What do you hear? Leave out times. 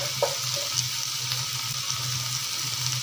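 Hot oil sizzling in a nonstick pot as small bits of food fry in it: a steady hiss with a few faint crackles, over a low steady hum.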